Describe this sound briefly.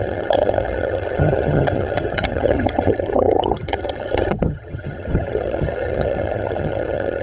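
Underwater sound in a swimming pool during an underwater hockey game, picked up by a submerged camera.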